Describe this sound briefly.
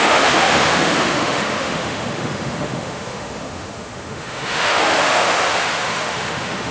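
Ocean surf breaking and washing up a sandy beach.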